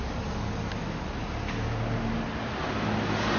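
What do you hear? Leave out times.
Road traffic: a vehicle passing on the road.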